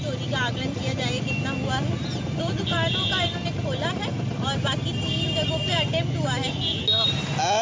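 A woman speaking to camera over a steady low rumble of street traffic, with a brief louder burst of voice near the end.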